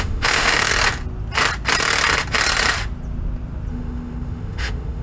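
Cordless impact wrench hammering in five short bursts over about three seconds, working a bolt loose on the front of an engine block.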